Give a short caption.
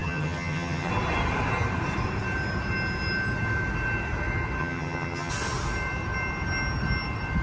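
Railroad grade-crossing warning bell ringing steadily, with a low rumble underneath.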